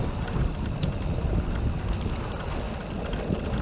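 Wind buffeting the microphone of a handlebar-mounted camera, over the steady noise of an electric mountain bike's tyres rolling along a grassy dirt track.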